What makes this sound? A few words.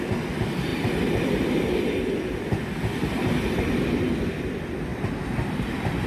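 steam train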